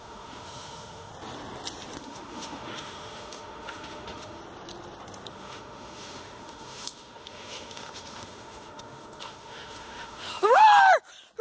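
Low outdoor rustle of a phone being handled and carried over grass. Then, near the end, two short, loud calls about a second apart, each rising and then falling in pitch.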